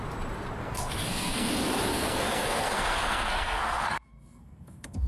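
BMW i7 electric sedan driving past at speed: a steady rush of tyre and wind noise with no engine note, cut off abruptly about three and a half seconds in. Quieter clicks and a low thump follow.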